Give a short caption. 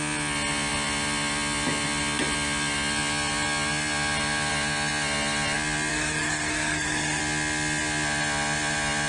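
Laboratory vacuum pump running with a steady hum, pulling vacuum through a filter flask during vacuum filtration.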